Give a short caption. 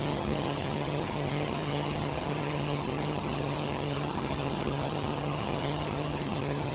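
Steady low mechanical hum from a halted passenger train.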